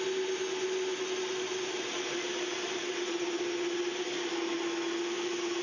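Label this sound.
drill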